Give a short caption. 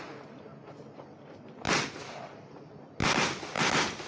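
Gunshots from a competition shooter firing at targets.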